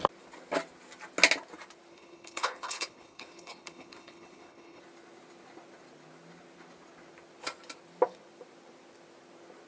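Scattered light clicks and taps of hair-styling tools being handled, irregular and clustered near the start and again near the end, the loudest about a second in. A faint steady hum runs underneath.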